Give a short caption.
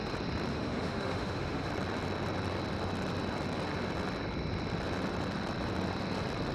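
Onboard sound of a GWS Slow Stick electric park-flyer in flight: steady rushing of wind and airflow over the camera's microphone mixed with the motor and propeller running, with a thin steady high whine on top.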